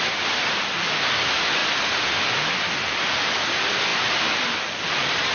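Compressed-air blow nozzle, run at about 90 PSI, hissing steadily as it blasts into a window air conditioner's coils to loosen sprayed-on cleaner and grime. The hiss eases briefly about four and a half seconds in.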